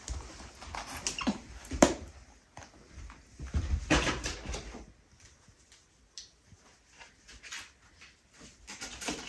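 Capuchin monkeys playing with toys and a cushion: scattered rustling, soft knocks and clicks, with a sharper click about one and a half seconds in.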